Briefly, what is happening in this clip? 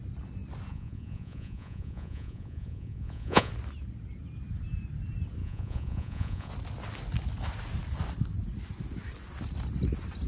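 A 7 iron striking a golf ball off fairway grass.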